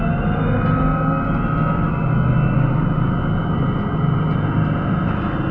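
Inside a PKTS-6281 Admiral trolleybus under way: steady low rumble and road noise, with the electric traction drive's whine gliding up in pitch at the start and then levelling off.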